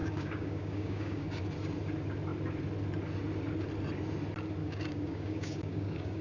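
Steady low machine hum, with faint light taps and rustles as pieces of a katsu sandwich are set down on a ceramic plate and a bunch of leafy greens is handled.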